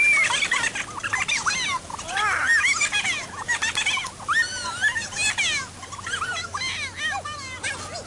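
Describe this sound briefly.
Young voices squealing, shrieking and laughing in excitement, many high-pitched cries rising and falling and overlapping.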